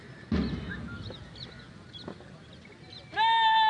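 A single loud thump about half a second in, then near the end a parade commander's long drawn-out word of command, held on one high note, calling the platoons to attention.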